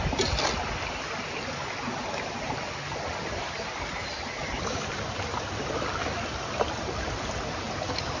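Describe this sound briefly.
Steady rushing of running water.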